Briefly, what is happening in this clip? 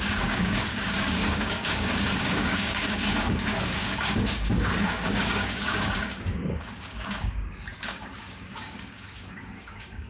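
Tap water running while blue mussels are rinsed, their shells clicking and clattering against each other.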